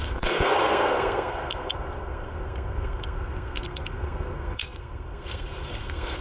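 Two 9 mm pistol shots from a Taurus PT111 G2, about four and a half seconds apart; the first leaves an echo that dies away over about a second. Faint small clicks can be heard between the shots.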